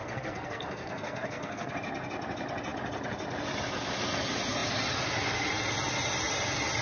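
Steam hissing steadily from a live steam boiler's blower ring. It comes on loud about halfway through as a brass valve on the boiler is opened, jetting steam up the stack to draw the wood fire harder. Before that there is a quieter steady noise with fine rapid ticking.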